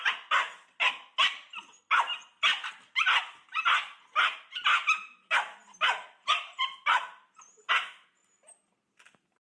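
Boxer puppies barking in a squabble over a pig ear chew: a steady run of short, sharp barks, about two or three a second, fading out and stopping about eight to nine seconds in.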